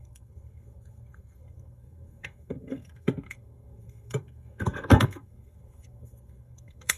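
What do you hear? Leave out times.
Plastic parts of a Zoids HMM Death Stinger model kit being handled, fitted and snapped together on a desk: scattered clicks and knocks.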